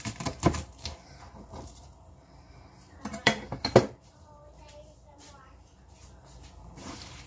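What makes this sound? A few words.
knife chopping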